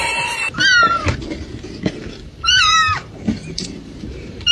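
Kittens meowing from a cardboard box: three high, wavering meows about two seconds apart, the last the loudest.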